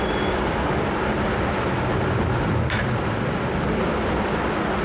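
Fingers mixing rice and fish curry on a metal plate, with one short sharp click about two and a half seconds in, over a steady background rumble and hiss.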